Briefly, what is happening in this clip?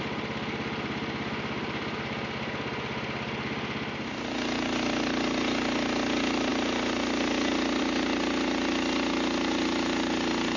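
Norwood LumberMate portable band sawmill's gas engine running steadily at a lower speed.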